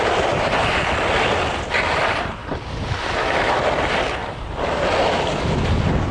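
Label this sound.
skis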